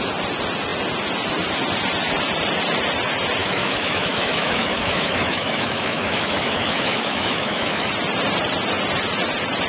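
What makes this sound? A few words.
waterfall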